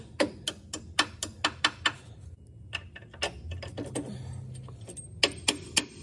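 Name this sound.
ratchet wrench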